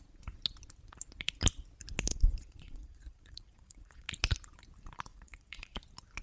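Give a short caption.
Rose-petal jelly peel-off mask being pried up and peeled off a face by fingers.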